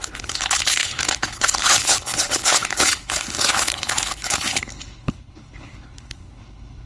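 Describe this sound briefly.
Foil wrapper of an Upper Deck hockey card pack being torn open and crinkled by hand.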